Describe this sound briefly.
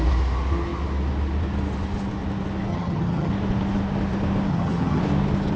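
Street traffic: vehicle engines running close by, a continuous low rumble with a steady hum that shifts in pitch a few times.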